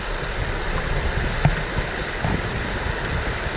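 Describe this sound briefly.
Shallow river riffle rushing steadily over rocks, with a few light knocks and splashes as a canoe is waded and lined through the shallows.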